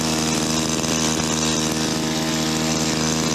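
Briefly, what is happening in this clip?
Small two-stroke engine of a backpack-powered tea harvester running at high speed.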